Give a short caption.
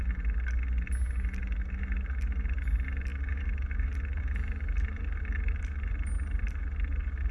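Steady wind rumble on the microphone during a bicycle ride, with a constant hiss.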